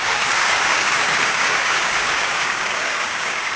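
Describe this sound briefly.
Applause.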